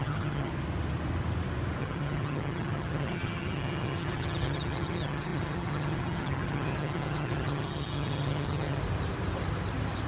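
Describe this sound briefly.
Outdoor ambience.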